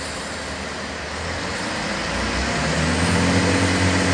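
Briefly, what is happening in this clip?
Class 166 diesel multiple unit pulling away: its diesel engines run at a low idle.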